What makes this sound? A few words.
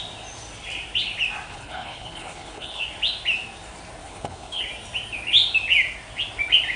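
bulbul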